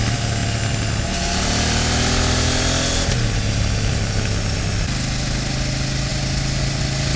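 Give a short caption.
KTM 790 Duke's LC8c parallel-twin engine through its stock exhaust, heard onboard: it pulls along with wind noise.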